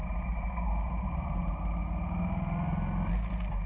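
Honda Shadow cruiser's V-twin engine running steadily as the motorcycle rides along a city street, heard from a camera mounted on the bike.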